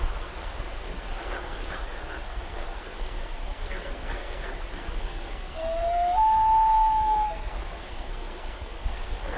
Lake Insula, MN, USA - loons, frogs, wind, Lake Insula, boundary waters Minnesota
Camping on an island in Lake Insula in the boundary waters of Minnesota, I awoke before dawn and recorded these sounds of wind, loons, and frogs.
9 July 2015, 04:15